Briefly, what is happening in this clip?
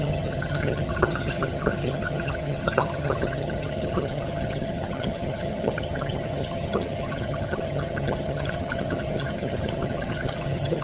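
Aquarium water trickling and pouring, likely from the filter outflow, with many small irregular ticks of bubbles or drips and a steady hum underneath.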